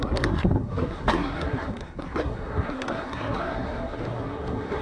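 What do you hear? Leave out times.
Mountain bike rolling fast over hard-packed dirt jumps and berms: a steady rush of knobby tyres on dirt, broken by frequent knocks and rattles from the bike as it lands and pumps through the rollers.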